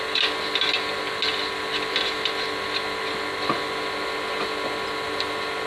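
A few faint, sharp metal clicks, most in the first three seconds and a couple more later, as the safety valve is screwed back into the boiler of a 1970 Mamod model steam traction engine. Otherwise near silence with a faint steady hum.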